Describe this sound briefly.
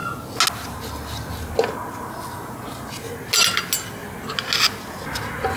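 Screwdriver and switch parts clicking and clinking against the metal housing of an old Metabo bench grinder while its rotary switch is taken apart: a handful of sharp clinks.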